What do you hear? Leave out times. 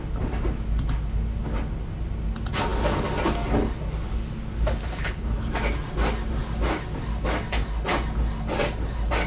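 HP OfficeJet Pro 8600 inkjet printer printing a page.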